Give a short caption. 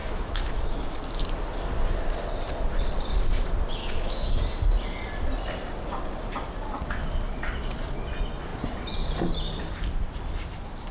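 Outdoor background noise with faint bird chirps, while raw beef slices are handled and seasoned on a wooden table. A few sharp knocks stand out.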